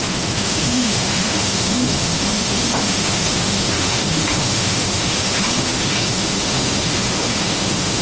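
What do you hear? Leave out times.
Chicken and pork frying on a steel teppanyaki griddle beside melting butter: a steady sizzle with a few faint clicks.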